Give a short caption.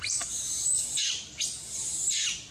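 Baby long-tailed macaque screaming over and over.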